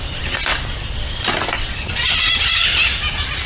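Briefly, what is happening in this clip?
A long-handled garden tool scraping and dragging over dry dirt.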